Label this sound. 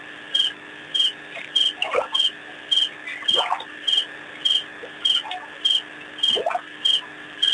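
cricket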